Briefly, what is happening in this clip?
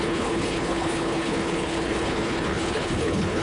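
Steady hum inside a KTM-31 (71-631) tram standing at a stop with its doors open, its onboard equipment and ventilation running, with a constant low tone over an even noise.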